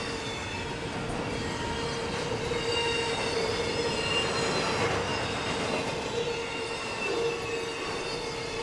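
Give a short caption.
Double-stack intermodal container well cars of a freight train rolling past at speed: a steady loud rumble and clatter of steel wheels on rail, with a steady high ringing tone and occasional falling wheel squeals over it.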